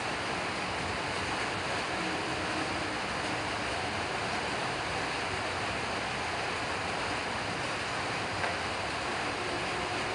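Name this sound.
background noise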